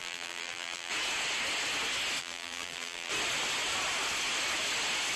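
Large hailstones and heavy rain pelting the ground: a dense, steady hiss of many impacts.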